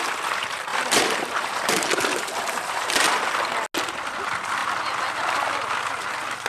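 Water from a hose splashing into a metal basin full of live snails while hands rub and stir them, the shells clacking and knocking against each other in several sharp bursts. The sound cuts out abruptly for an instant about halfway through.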